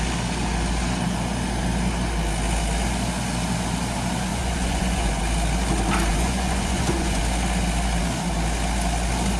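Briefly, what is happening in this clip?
Yanmar ViO80-1A mini excavator's diesel engine running at a steady speed while the boom, arm and bucket are worked.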